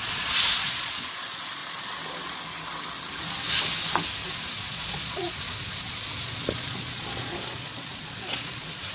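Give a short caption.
Spice-coated sardines sizzling steadily as they shallow-fry in oil in a metal pan, with the occasional scrape of a perforated metal spatula turning them.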